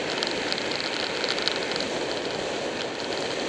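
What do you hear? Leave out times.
Motorcycle riding at road speed.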